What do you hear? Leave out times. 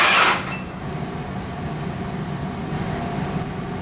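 Electric drive motors of a mobile robot whining as it rolls over a hard floor, the whine wavering up and down in pitch.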